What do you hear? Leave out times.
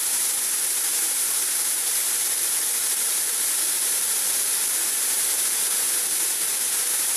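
Multi-blade granite block cutter sawing through a granite block under cooling water spray: a steady mechanical noise with the hiss and splash of water and a high, even whine over it.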